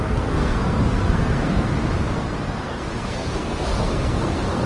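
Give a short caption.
Big storm waves surging and breaking.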